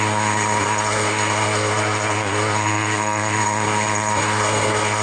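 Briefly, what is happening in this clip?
CNC machining centre milling a steel block with a disc milling cutter: a steady machine hum with a few fixed tones that holds unchanged.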